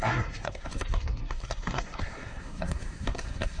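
Running footfalls on grass in a quick, steady rhythm, with wind buffeting the helmet-mounted microphone.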